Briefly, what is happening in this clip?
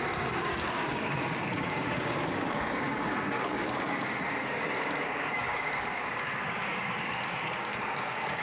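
Model train rolling along the track: the steady mechanical whir and clatter of a model diesel switcher's gear-driven motor and wheels, with a whine that drifts up and down in pitch and scattered clicks.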